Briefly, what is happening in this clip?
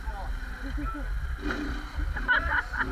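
Men's voices calling out over the low, steady running of a small motorcycle engine as the bike rides off.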